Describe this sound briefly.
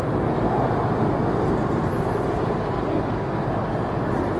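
Wheel-on-rail noise of a Metra bilevel commuter train moving away along the track, a steady rushing rumble that slowly fades.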